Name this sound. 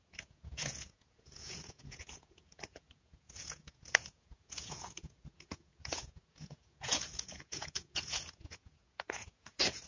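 footsteps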